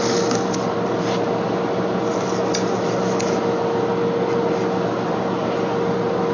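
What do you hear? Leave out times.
Steady background hum with a held tone.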